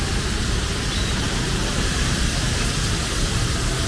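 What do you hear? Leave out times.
City street traffic: a steady low rumble of passing cars.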